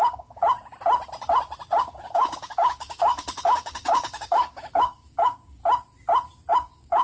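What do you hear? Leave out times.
White-breasted waterhens calling.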